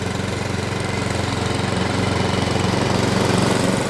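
Webb WER410HP petrol rotary lawn mower's 132cc OHV four-stroke engine running steadily as it is pushed across the lawn, mowing.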